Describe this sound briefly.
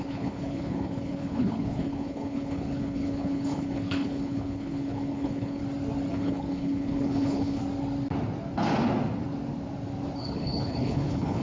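Steady machinery hum of a berthed car ferry.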